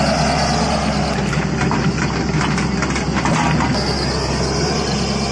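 Tracked excavator's diesel engine running steadily, with a short louder noise about three and a half seconds in. The engine sound drops away shortly before the end.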